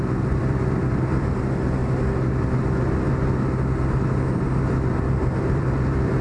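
Rusi Mojo 200 motorcycle engine running at a steady high speed near its top speed, about 120 km/h, its pitch held constant, with wind rushing over the microphone.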